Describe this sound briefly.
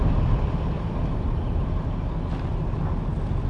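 Heavy truck diesel engine running with a low, steady rumble.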